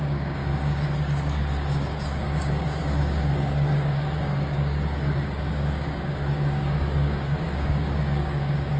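Steady low mechanical hum with a faint hiss over it, unchanging throughout.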